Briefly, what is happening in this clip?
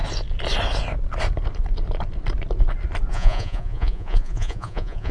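Close-miked eating of a glutinous rice dumpling (zongzi) with a browned crust: steady crunching, wet mouth clicks and chewing, with three louder bites spread through it.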